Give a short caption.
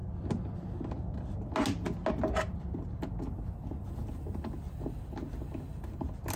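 Scattered clicks, knocks and rattles of hard plastic as speaker wire is pushed and worked into the plastic wire track of an Indian Challenger saddlebag lid.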